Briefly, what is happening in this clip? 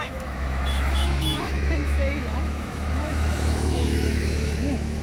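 Road traffic: a motor vehicle passing close by.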